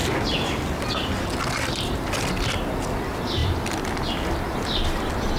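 A small bird chirping over and over, short falling high chirps at about one and a half a second, over a steady outdoor background noise with a few sharp clicks.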